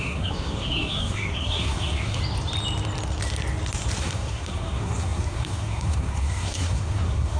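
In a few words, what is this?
wind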